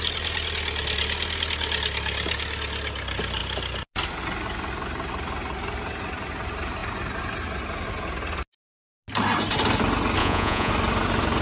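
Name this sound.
engine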